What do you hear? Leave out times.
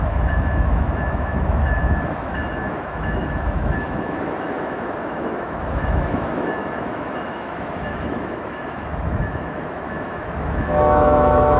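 Kansas City Southern diesel locomotives rumbling as they pull away, with a bell ringing steadily in the background.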